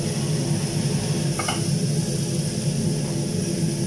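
Minced onions frying gently in a little oil in a small pan, a steady low hum and faint hiss, with a light click about one and a half seconds in and a sharper tap near the end.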